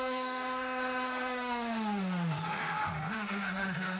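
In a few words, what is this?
voice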